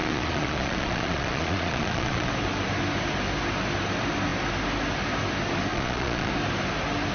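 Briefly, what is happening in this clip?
Metal-cleaning machinery running steadily: an even hiss with a low hum that does not change.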